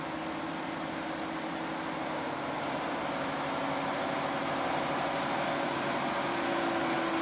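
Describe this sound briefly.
Diesel engine of a large four-track tractor running under load while it pulls an ejector scraper through soil.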